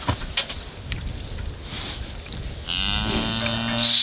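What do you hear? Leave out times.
Cattle mooing: three long, drawn-out moos, the last the loudest.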